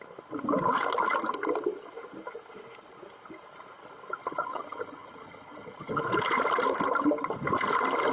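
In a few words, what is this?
scuba bubbles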